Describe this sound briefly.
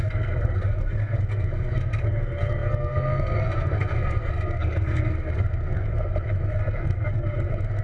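Peugeot 207 rally car at speed on a dirt road, heard from inside the cabin: the engine running hard with its revs rising and falling, over a heavy rumble from the tyres and body on the gravel, with an occasional sharp tick of stones.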